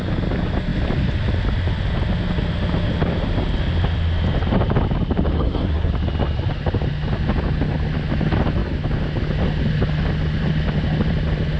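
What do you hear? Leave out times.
Motorcycle engine running at a steady cruise, with wind rushing past the microphone.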